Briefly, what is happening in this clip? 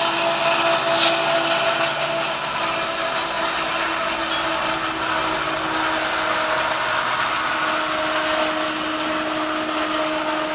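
Norfolk Southern freight train rolling past with a steady rumble and hum from its locomotive and cars.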